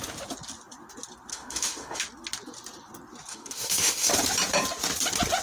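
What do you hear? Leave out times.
Domestic pigeons cooing while pecking seed from a plastic feed trough, with a steady patter of small beak clicks.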